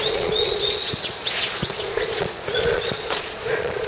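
A songbird singing a run of high whistled notes, some held flat and several sweeping up and back down, over a steady low background hum, with a few faint footsteps.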